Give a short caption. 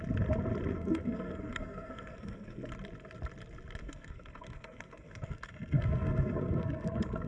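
Underwater sound from a scuba diver's camera.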